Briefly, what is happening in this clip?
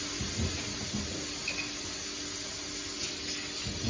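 Solar panel aluminium frame processing line running: a steady machine hum under irregular metallic clanks and knocks as the aluminium profiles are moved along the conveyors.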